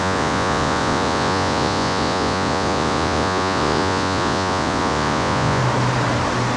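Avonside 0-6-0 saddle-tank steam locomotive No 34 approaching slowly, heard as a steady rushing hiss with a faint low hum and no distinct exhaust beat.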